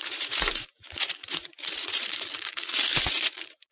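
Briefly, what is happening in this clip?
Metal chain rattling and clinking in two stretches with a short break between, with two heavier knocks.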